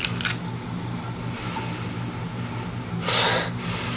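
A person sniffing perfume on her wrist: one audible inhale through the nose, about half a second long, roughly three seconds in, over a faint steady low hum.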